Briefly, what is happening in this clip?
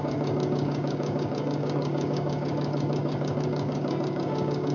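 Domestic sewing machine stitching steadily at speed, its needle going rapidly up and down through a quilt during free-motion quilting.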